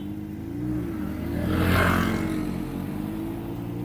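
Honda CBR600RR inline-four engine idling steadily, with a louder swell that rises and falls about two seconds in.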